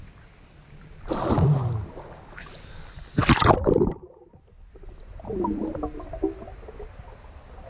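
Water splashing twice as the camera goes under the surface, then muffled underwater sound with bubbling gurgles.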